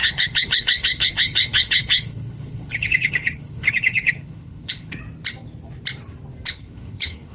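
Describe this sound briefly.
Male long-tailed shrike (cendet) in breeding condition calling.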